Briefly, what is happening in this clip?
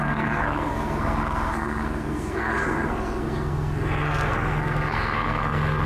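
A helicopter flying overhead: a steady engine and rotor drone that grows louder as it comes closer.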